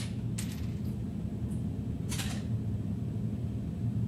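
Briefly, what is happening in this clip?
Three rifle shots.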